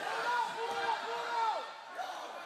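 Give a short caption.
Basketball game in a gymnasium: many voices shouting and cheering over one another, with a basketball bouncing and thudding on the court, all echoing in the large hall.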